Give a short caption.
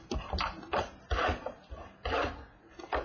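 Hands handling and opening a cardboard Topps Museum Collection baseball card box.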